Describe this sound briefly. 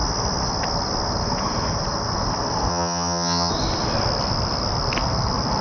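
Crickets singing in a steady high-pitched trill over a low background hiss.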